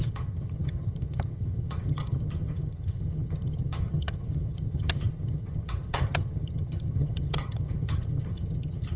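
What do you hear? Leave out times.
Wood fire crackling: irregular sharp snaps and pops over a steady low rumble.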